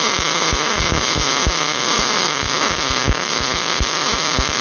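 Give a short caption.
Miller 211 MIG welder arc laying a bead on thin auto-body sheet steel at the 4.5 voltage setting.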